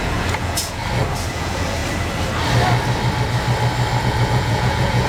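Industrial interlock (coverstitch) sewing machine running at speed, stitching a T-shirt armhole. From about halfway in, its hum, with a fast even pulse and a steady whine above it, rises over the factory din.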